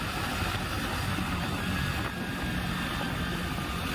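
Hero Splendor Xtec's single-cylinder engine running steadily while the motorcycle cruises, blended with a continuous rush of wind and road noise.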